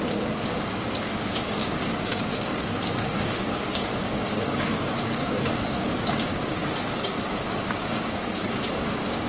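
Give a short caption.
A steady pattering noise like light rain.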